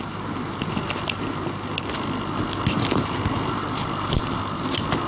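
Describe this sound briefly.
Handling noise from a liteXpress Mini-Palm 101 LED flashlight and its split-ring keyring being turned in the fingers: irregular sharp metallic clicks and light taps.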